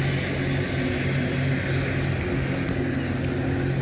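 Steady drone of a distant engine holding one constant pitch.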